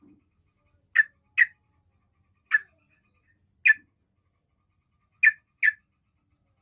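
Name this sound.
bulbul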